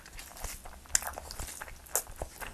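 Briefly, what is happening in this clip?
Close-miked chewing and biting of rice and spicy mutton curry eaten by hand: a dense, irregular run of quick wet clicks and crackles from the mouth.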